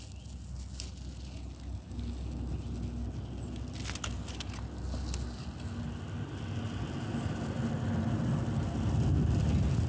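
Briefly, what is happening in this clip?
Masking tape peeling off a freshly spray-painted car body panel, with faint crackling and a few sharp snaps as it lifts.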